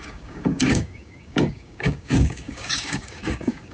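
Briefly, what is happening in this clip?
Scattered scrapes and clicks of a hand tool working at sticky butyl sealant around a caravan hatch frame.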